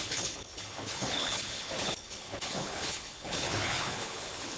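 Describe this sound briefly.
LH ZSR660UV six-colour turntable screen printing machine running: repeated bursts of compressed-air hiss from its pneumatic cylinders, with sharp clacks as the stations index and the screens and squeegees move.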